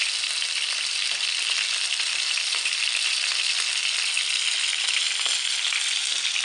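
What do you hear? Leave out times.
Four sausages frying in oil in a frying pan: a dense, steady sizzle with fine crackling.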